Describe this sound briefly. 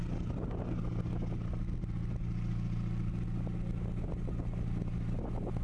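A ship's engine drones steadily with a deep, even hum.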